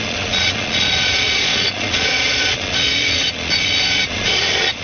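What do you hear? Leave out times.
Bandsaw running with a steady motor hum while its blade cuts through a wooden hammer-handle blank in repeated passes.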